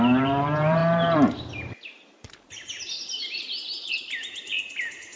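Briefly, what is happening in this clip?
Cows mooing.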